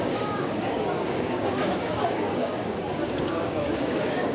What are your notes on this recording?
A large shopping mall during a long walk. Make emerge a soothing sound from a huge commercial mall may seem like an antithesis. Indeed, the atmosphere can be particularly stressful. However, listening without being drowned into the busy place causes a sensation of calm. It's relaxing. After a while, we don't listen ; we hear, we are there but without being there. That's why I had chosen one of the worst dates possible : just a week before Christmas on a busy Saturday afternoon. These shops are so crowded that we are in a kind of wave, an hubbub, a flow. Discussions become indistinct. In reality excerpt a few fragments that startle in this density, we have an impression of drowning.